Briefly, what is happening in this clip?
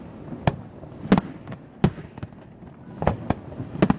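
Aerial fireworks shells launching and bursting: a series of about nine sharp bangs at irregular intervals, some in quick pairs.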